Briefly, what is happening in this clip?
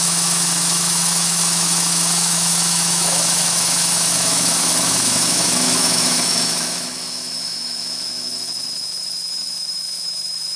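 Tormach PCNC 1100 mill drilling half-inch aluminium plate with a twist drill, under a steady hiss of compressed air from the Fog Buster mist coolant and a steady low hum.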